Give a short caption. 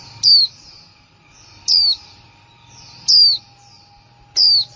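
Female white-eye (khuyên mái) giving her 'kick' call over and over.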